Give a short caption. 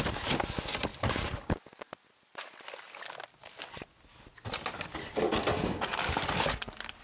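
Plastic packaging crinkling and rustling as items are handled and moved about in boxes, in two bouts with scattered clicks and knocks and a short pause between them.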